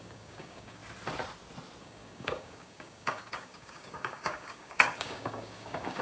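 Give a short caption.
Handling noises of a hardcover picture book being lowered and its pages turned on a tabletop: scattered light taps and rustles.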